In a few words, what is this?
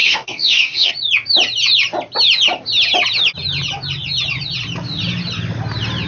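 birds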